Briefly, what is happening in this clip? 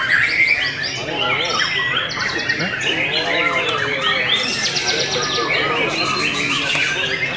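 Several caged white-rumped shamas singing over one another: a dense, unbroken chorus of loud warbling phrases, whistles and rapid buzzy trills.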